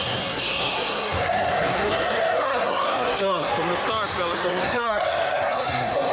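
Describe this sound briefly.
A basketball bouncing and being dribbled on a hardwood gym floor during live play, in the echo of a large gym. Players and spectators keep up steady talking and calling over it.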